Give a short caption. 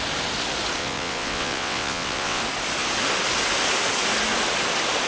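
Steady rush of rough surf and wind over choppy open water.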